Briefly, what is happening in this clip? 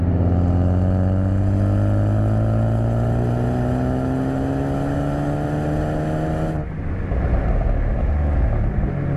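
Ford Focus ST's turbocharged 2.0-litre EcoBoost four-cylinder heard from inside the cabin, accelerating hard with revs rising through the gears. At each shift or lift-off the revs drop suddenly, with sharp exhaust crackles and pops from a stage 3 tune set up for progressive crackles and a resonator-deleted exhaust.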